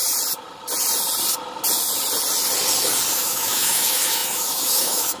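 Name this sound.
spray gun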